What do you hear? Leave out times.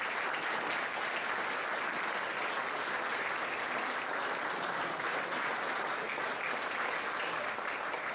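A large audience applauding steadily and at length, a standing ovation with many hands clapping at once.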